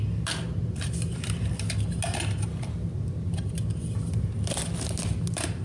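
Hard plastic parts of a toy dart gun clicking and knocking as an orange dart-holder piece is pushed and turned against the gun body without seating. Scattered faint clicks, a few at a time, over a low steady hum.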